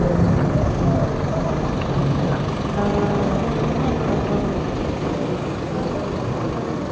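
Outdoor city ambience: a steady hum of road traffic, slowly getting quieter.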